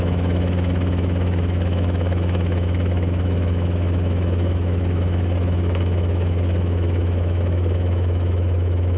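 Robinson R22 helicopter's engine and main rotor heard from inside the cockpit: a loud, steady drone with a strong low hum.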